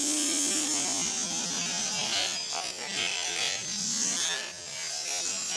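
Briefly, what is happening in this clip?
Homemade grass cutter's high-speed 2200 KV brushless drone motor buzzing as its spinning blade cuts through wet grass; the steady whine turns rough and uneven as the blade bites in and throws grass and water.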